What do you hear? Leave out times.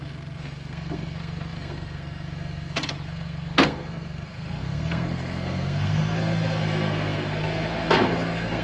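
Side-by-side utility vehicle engine running at a steady idle, broken by several sharp metal clunks.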